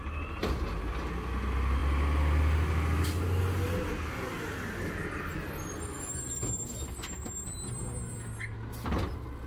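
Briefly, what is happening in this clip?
Natural-gas automated side-loader garbage truck running as it pulls up to the curb.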